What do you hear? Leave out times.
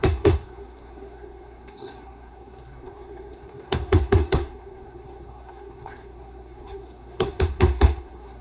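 Cans of tomato paste being banged against the pot and worked with a spatula to shake the thick paste out.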